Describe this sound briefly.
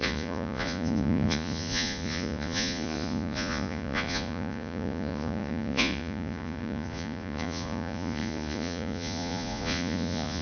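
Food sizzling on a steel teppanyaki griddle, with metal spatulas repeatedly clicking and scraping on the hot plate.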